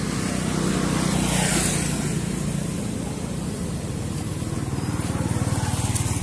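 A motor vehicle's engine running, a steady low hum. Its sound swells and then falls away about two seconds in, and swells again near the end.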